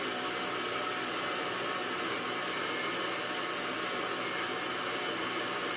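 Nutribullet personal blender's motor running steadily, blending a cup of green juice with fruit, ginger and ice.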